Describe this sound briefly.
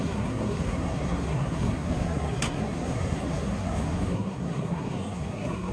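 Steady low rumble of background noise.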